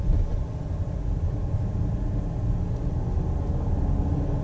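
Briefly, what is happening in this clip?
Volvo XC90 D5's four-cylinder twin-turbo diesel and its tyres heard from inside the cabin while driving: a steady low rumble with an engine note that rises and falls gently.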